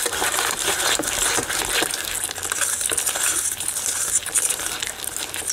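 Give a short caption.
Wire balloon whisk stirring browned butter into financier batter in a stainless steel bowl: a faint, continuous scraping and swishing of the wires through the thick batter.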